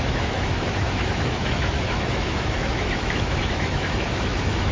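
Steady, gentle rain falling on foliage and surfaces, an even patter from the outer bands of a distant typhoon.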